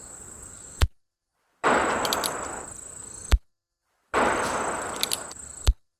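Three single shots from a .22 LR handgun, each a sharp crack, about two and a half seconds apart, fired at a target. A steady high insect drone runs underneath.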